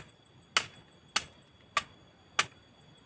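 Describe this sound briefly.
Machete chopping a hand-held wooden pole.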